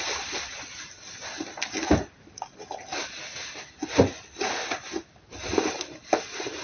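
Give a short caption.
Sticky white Elmer's glue slime being kneaded and pulled between the hands, making irregular soft squelches and clicks.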